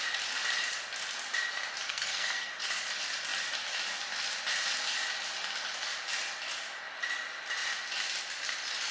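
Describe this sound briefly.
Small plastic balls rolling through a plastic marble run, a dense continuous clatter of clicks and rattles as many balls spin around funnel bowls and drop through the tubes.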